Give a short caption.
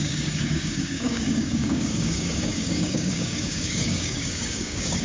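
A WD Austerity saddle-tank steam locomotive hissing steam.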